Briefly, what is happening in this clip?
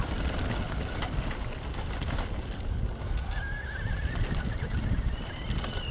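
Downhill e-bike run heard from an on-board camera.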